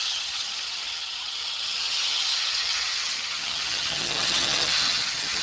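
Small waves breaking and washing up a sandy shore, a steady rush of surf. Wind buffets the microphone with a low rumble from about four seconds in.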